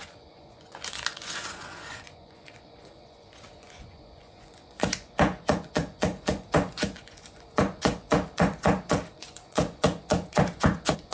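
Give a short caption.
Kitchen knife thinly shredding iceberg lettuce on a wooden cutting board.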